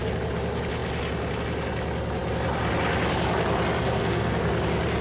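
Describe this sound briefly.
Warbird radial piston engine running steadily on the ramp during its warm-up, a low, even propeller-and-exhaust drone.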